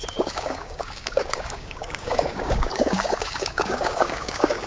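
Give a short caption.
A hooked trout splashing and thrashing at the water's surface while it is fought on a fly rod, the water sloshing in irregular bursts. It opens with a run of short, regular swishes.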